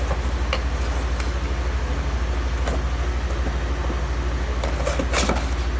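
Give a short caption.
Steady low machine hum with a fast, even pulse, and a few light clicks over it.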